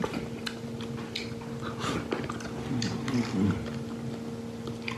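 A man chewing and gnawing meat off braised duck wings: soft wet smacks and small scattered clicks. There is a brief low murmur a little after halfway, and a steady faint low hum underneath.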